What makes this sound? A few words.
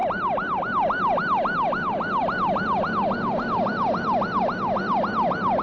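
siren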